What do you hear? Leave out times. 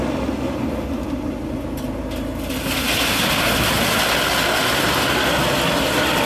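Caterpillar wheel loader's diesel engine running under load as it moves up with a full bucket.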